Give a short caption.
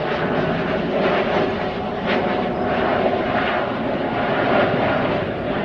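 Embraer E195-E2 twin-engine jet climbing out after takeoff at climb power: a loud jet rumble with a crackling edge.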